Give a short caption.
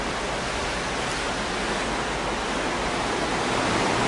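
Sea water rushing past the hull of a cruise ship under way, with wind on the microphone.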